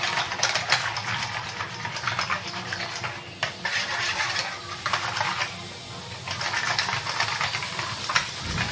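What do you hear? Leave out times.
Wire whisk rattling rapidly against the sides of a steel pot, beating a thin kadhi batter of buttermilk, gram flour and water.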